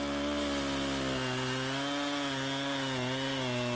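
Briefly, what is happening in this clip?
Two-stroke chainsaw running at high revs and cutting wood.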